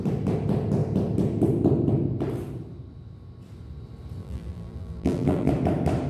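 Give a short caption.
Rubber mallet beating large 80 x 80 cm ceramic floor tiles to bed them into the mortar, in fast runs of dull knocks.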